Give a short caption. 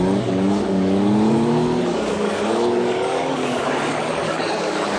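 Chevrolet Omega drifting, heard from on board.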